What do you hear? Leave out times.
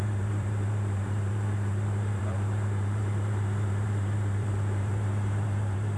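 Cabin noise of a Bombardier Q400 turboprop airliner in flight with its landing gear down. A steady, loud propeller drone holds one low pitch, with a fainter tone an octave above it, over a constant rush of air.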